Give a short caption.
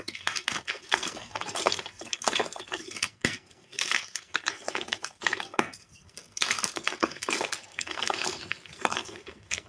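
Dyed, reformed (paste-made) gym chalk blocks being snapped and crumbled by hand: dry crunching in repeated bursts, with a few sharp snaps as pieces break off.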